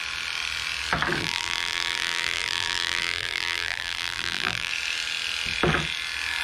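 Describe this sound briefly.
Heiniger electric dog clipper running steadily, its slow motor humming as the blade cuts through a Shih Tzu's coat.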